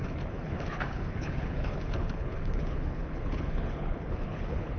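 Steady low rumble of a large exhibition hall's background noise, with scattered light clicks and knocks.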